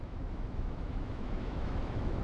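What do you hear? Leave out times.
Heavy Pacific surf breaking against rocky cliffs: a continuous, even rush of waves with no single crash standing out.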